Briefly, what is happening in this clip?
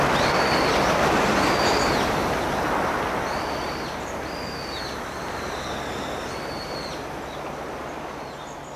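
Surf washing against a breakwater in a steady, swelling rush, with birds giving short high chirps and hooked calls above it.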